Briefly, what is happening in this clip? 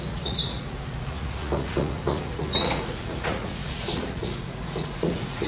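Dry-erase marker writing on a whiteboard.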